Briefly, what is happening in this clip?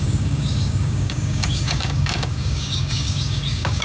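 Scattered small clicks and taps of a screwdriver and screws on a laptop's plastic bottom cover, over a steady low rumble.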